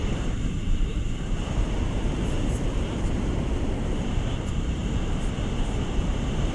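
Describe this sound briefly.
Wind rushing over an action camera's microphone in paragliding flight: a loud, steady rumble.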